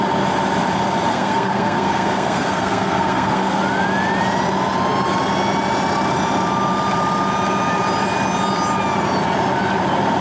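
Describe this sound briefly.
Fire engine's diesel engine and pump running steadily at raised revs while supplying hose lines, a constant loud drone with a steady hum.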